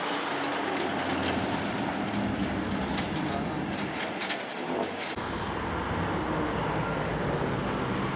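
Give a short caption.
Steady road traffic, cars and trucks passing on a wet street.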